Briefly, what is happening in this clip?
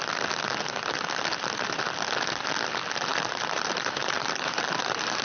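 Steady rain falling, a dense close hiss of raindrop ticks.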